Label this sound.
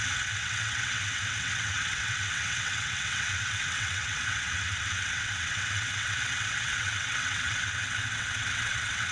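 airplane engine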